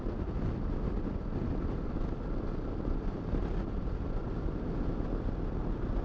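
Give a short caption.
Steady wind rush on the microphone at highway speed, over the running parallel-twin engine of a Kawasaki Versys 650 motorcycle and its tyres on the road.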